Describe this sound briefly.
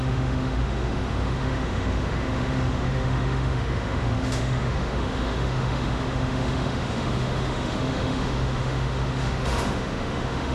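Metro train standing at the platform with a steady low hum.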